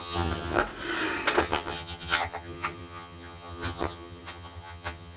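Handling noise from a microphone and its stand mount being gripped and adjusted: irregular light clicks and knocks, with a dull thump about three and a half seconds in, growing sparser toward the end.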